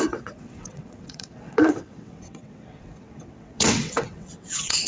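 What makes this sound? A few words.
soldering iron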